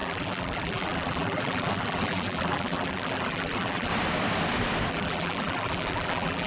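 Steady rush of surf breaking on a sandy beach, an even hiss that swells slightly about one and a half seconds in.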